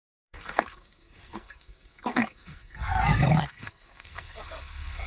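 A crocodilian's deep growl, lasting under a second, about two and a half seconds in. Before it there are a few sharp clicks and a steady high hiss.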